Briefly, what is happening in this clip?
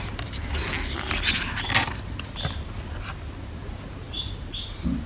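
Thick oracle cards being handled: slid, rubbed together and set down on a woven cloth.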